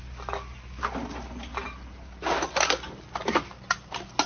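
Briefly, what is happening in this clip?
Plastic baskets being handled and set down on a brick wall, giving irregular knocks and rattles in clusters.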